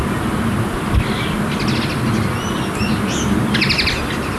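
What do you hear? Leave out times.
Small songbirds chirping and twittering in short high phrases.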